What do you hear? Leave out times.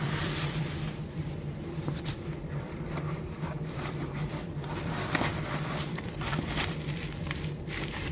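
Rustling and crinkling of plastic packing material and cardboard being handled as a shipping box is dug into and an inner carton lifted out, with irregular small clicks and scuffs.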